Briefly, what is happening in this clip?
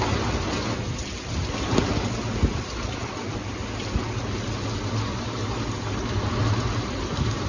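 Heavy rain falling steadily, with scattered sharp taps and a steady low hum underneath.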